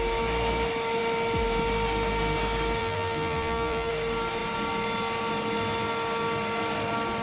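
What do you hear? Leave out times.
Spindle of a four-head CNC router running with a steady high whine while its bit mills a wooden panel, over a constant rushing cutting noise.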